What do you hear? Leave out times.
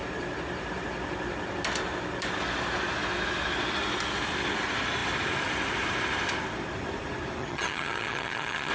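Poreba heavy-duty engine lathe running with a steady machine hum.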